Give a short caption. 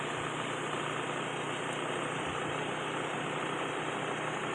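Diesel engine of a Mitsubishi Canter dump truck running steadily as the truck is driven slowly along the road.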